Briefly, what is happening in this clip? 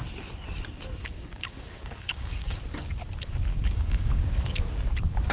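People chewing and biting into spicy braised chicken and beef intestines, with short clicks of chopsticks against bowls.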